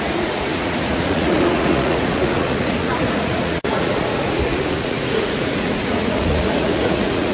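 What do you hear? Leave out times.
Steady, even rushing background noise of a large hall, with faint murmuring voices of people inside it, broken by two brief dropouts.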